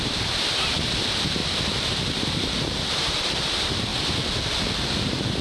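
Surf washing onto a sandy beach, with wind buffeting the microphone in a steady low rumble.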